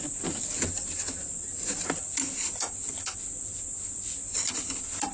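Irregular sharp clicks and knocks of a metal hand tool working against parts in a car's engine bay, about a dozen, a few of them louder. Behind them is a steady high chirring of crickets.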